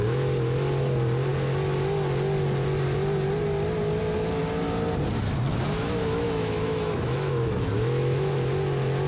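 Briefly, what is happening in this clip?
Dirt-track modified's freshly rebuilt Maniac Racing Engines motor heard from inside the cockpit, run hard down the straights.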